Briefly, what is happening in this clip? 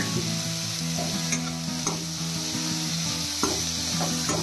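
Chopped onion, capsicum and green chilli sizzling in hot mustard oil in a kadhai as a spatula stir-fries them, with scattered taps and scrapes of the spatula on the pan.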